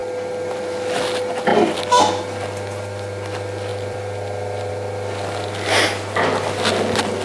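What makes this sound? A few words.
potter's wheel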